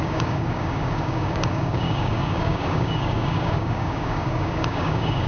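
Steady road and engine noise of a car being driven, a constant low drone with no change in speed.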